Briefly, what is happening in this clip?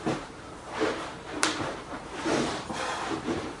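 A man breathing hard through his nose in short, uneven exhales while exercising, with the rustle of his clothes and body moving on a rug.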